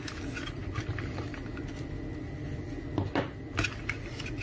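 Plastic headphone earcup parts being handled: a few light clicks and taps, the loudest about three and a half seconds in, over low room noise.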